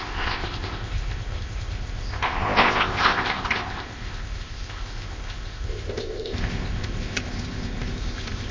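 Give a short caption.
Steady rain falling and pattering on the garden and the house, with two brief louder swells of noise.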